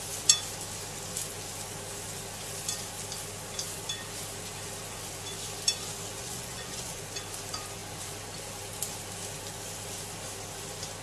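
Sliced onion, mushrooms and carrot sizzling in a nonstick frying pan as they are stirred and tossed with chopsticks, with a few sharp clicks of the chopsticks against the pan, the loudest about half a second in.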